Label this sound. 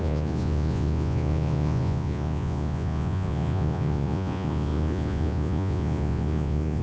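car engine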